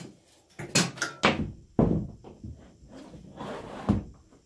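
A 32-inch flatscreen TV knocking and bumping against a wooden wall mount and the wall as it is lifted and hung. There is a series of separate thuds and clatters, the loudest about one and a half seconds in.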